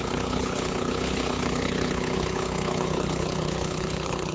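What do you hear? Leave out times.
Honda single-cylinder gasoline engine on a cement mixer running steadily, turning the mixer's belt-drive pulley.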